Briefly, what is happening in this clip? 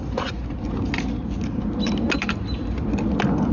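Plastic screw caps being twisted off plastic bottles of Prime Hydration drink, with a string of sharp clicks and light knocks as caps come free and bottles are handled on a plastic table.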